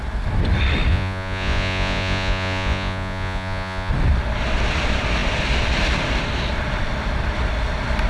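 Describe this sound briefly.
Wind buffeting the microphone of a camera on a road bicycle riding along an asphalt road.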